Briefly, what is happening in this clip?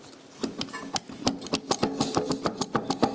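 Rebuilt starter motor being twisted and pushed into its mounting hole on the engine.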